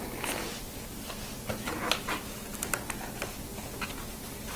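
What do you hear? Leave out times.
Hands working a motorcycle helmet's padded cheek pad back into its shell.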